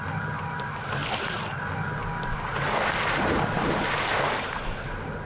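Liquid spraying and splashing, a noisy rush like waves that grows louder and surges about two and a half seconds in.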